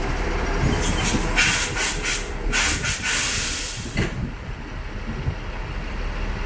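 Concrete boom-pump truck with its engine running and compressed air hissing from its air system, pulsing several times before cutting off about four seconds in. The engine then runs on alone at a low level.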